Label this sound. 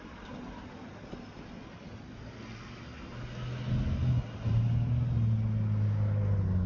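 garbage truck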